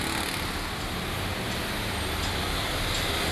Gongkou St., Banqiao Dist. - Small alley
Walking through the market, Small alley
Please turn up the volume a little. Binaural recordings, Sony PCM D100+ Soundman OKM II